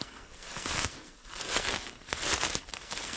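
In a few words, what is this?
footsteps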